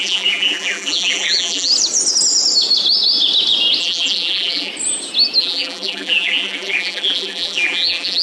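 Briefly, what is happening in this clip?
Songbirds singing: many quick chirps and warbling trills, overlapping almost without a break.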